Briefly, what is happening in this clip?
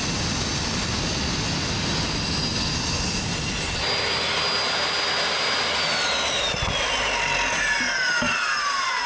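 Sliding wet tile saw cutting wood-look porcelain tile.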